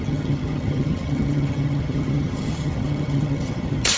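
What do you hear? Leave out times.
A steady low rumble.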